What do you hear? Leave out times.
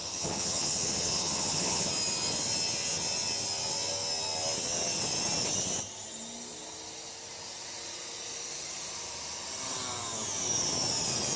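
Small angle grinder with a cutting disc whining at high speed as it cuts through a bicycle frame's tubes.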